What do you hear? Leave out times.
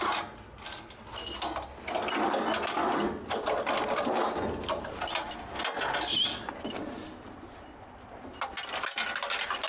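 A ratchet being worked in runs of rapid clicking, broken by short pauses, as something is being loosened and taken off.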